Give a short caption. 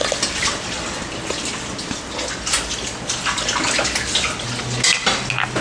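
Foamy yeast mixture poured into the plastic bowl of a food processor, with scattered clinks of handling.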